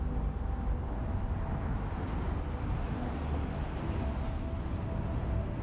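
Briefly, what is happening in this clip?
Steady city traffic noise on a wet street, with no single event standing out.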